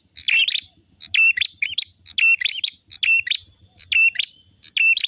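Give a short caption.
Ashy tailorbird (prenjak kepala merah) giving its aggressive 'tarung' fighting call.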